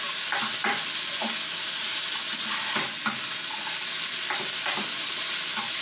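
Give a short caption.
Chopped onion frying and sizzling in a pan, with irregular scrapes and taps from a slotted spatula stirring it.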